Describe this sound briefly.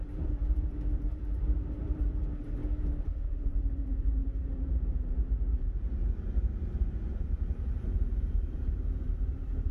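Truck engine and gravel road rumble heard from inside the cab while driving along a dirt track.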